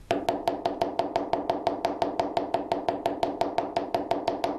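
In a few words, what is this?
mallet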